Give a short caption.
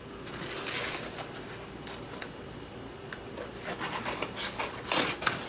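Small folding knife slitting packing tape along a cardboard box's seams: scratchy cutting strokes mixed with scattered taps and rustles as the box is turned and handled.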